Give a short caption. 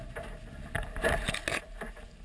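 Toyota Tacoma pickup, loaded with a quad bike, rolling slowly over a rough dirt track, heard from a camera mounted low on its body: a steady rumble with scattered knocks and rattles.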